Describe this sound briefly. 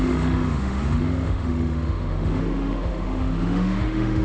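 Monster truck engine running hard and revving as the truck spins a donut, its pitch rising and falling repeatedly.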